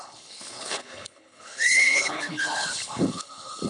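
A person whistling a few short notes over quiet talk: a rising note about halfway in, then two shorter, lower notes.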